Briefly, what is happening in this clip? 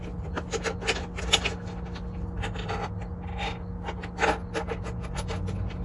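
A hammer striking a pin punch to drive a pin out of a roller chain held in a steel bench vise, with sharp metal taps and clicks of the links being handled.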